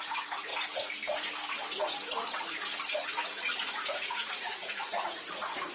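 Water running and splashing steadily, a continuous trickle-and-splash, with a faint steady hum underneath.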